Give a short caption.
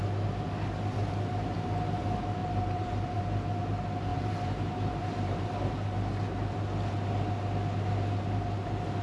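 Passenger boat's engine running steadily under way: an even low drone with a steady whine above it.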